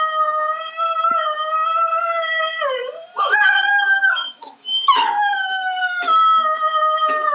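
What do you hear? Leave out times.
Greyhound howling played back through a laptop speaker: a run of long howls, each starting high and sliding down to a held lower note, with short breaks between them.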